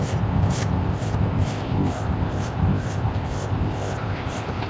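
Paintbrush swishing acrylic paint onto a PVC pipe bow, in quick back-and-forth strokes about two a second, over a steady low hum.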